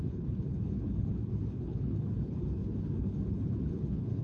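Steady low rumble of engine and airflow noise inside a regional jet's cabin in flight.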